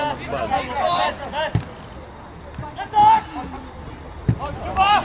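Shouts from players on a football pitch calling to each other, with a few dull thuds of the ball being kicked.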